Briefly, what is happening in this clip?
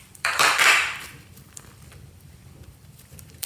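Glossy slime being squeezed, folded and stretched by hand, giving a run of sticky crackles and pops.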